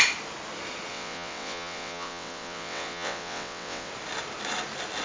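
A single sharp click just after the start, then faint ticks and light scraping as a snap-off utility knife slits the seal sticker on a cardboard CPU box.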